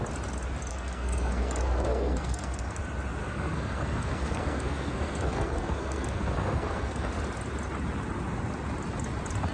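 Steady low rumble of wind buffeting the phone's microphone, with road and engine noise from an auto-rickshaw moving along the road.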